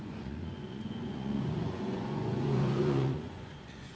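A motor vehicle's engine growing louder, then dropping away sharply about three and a half seconds in.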